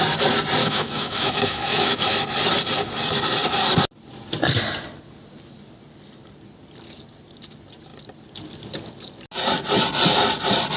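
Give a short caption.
Wet wooden boards being scrubbed by hand, a fast, even run of scrubbing strokes.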